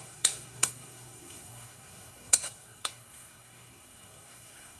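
Metal spatula clinking against a wok as fried rice is stirred: four sharp clinks, unevenly spaced over the first three seconds.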